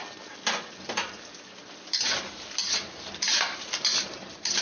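A cooking utensil scraping and clanking against a wok about every half second, stirring chicken and vegetables in a bubbling sauce. A steady sizzling hiss runs under the strokes.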